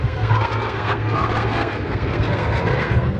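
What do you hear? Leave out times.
Jet engine roar from Blue Angels F/A-18 Hornets in a high-speed pass, loud and continuous, its tone sweeping up and down as the jets move past.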